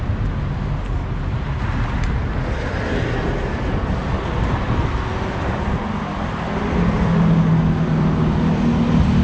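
Road traffic passing, a steady rumble of cars, with one vehicle's engine growing louder from about seven seconds in.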